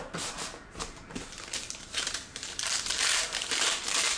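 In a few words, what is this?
plastic packaging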